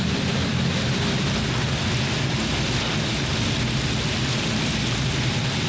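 Large flat deep fryer of hot oil sizzling steadily as battered fish is fried in it, over a steady low rumble.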